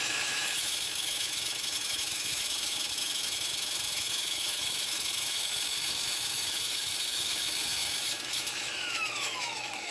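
Angle grinder whining at full speed and grinding metal for about seven seconds, with a harsh hiss over its steady motor whine. It is then switched off and winds down in a falling whine near the end.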